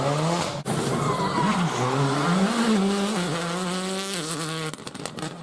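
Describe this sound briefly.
Rally car engines at full throttle passing by.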